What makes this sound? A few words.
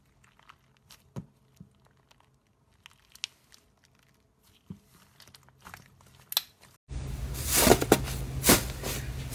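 slime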